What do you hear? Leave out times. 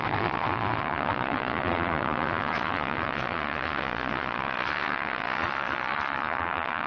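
Four-engine Airbus A340-300 jet airliner on final approach with its landing gear down, its engines making a steady rushing noise with a low hum.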